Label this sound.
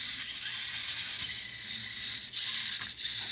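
robot handling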